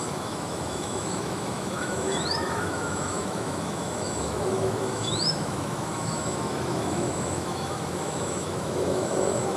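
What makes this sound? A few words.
insect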